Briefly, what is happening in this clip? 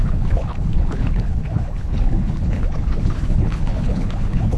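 Wind buffeting the microphone, a steady low rumble, with faint scattered clicks above it.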